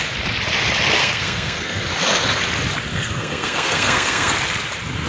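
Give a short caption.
Wind buffeting the microphone over small waves lapping in shallow sea water.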